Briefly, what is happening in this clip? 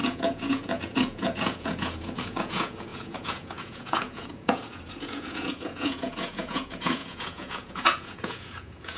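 A blade scraping and cleaning up the rough edges of a freshly demoulded glass-cloth fibreglass moulding: a run of short, irregular scrapes and clicks.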